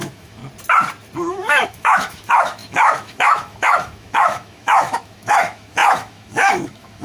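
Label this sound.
dog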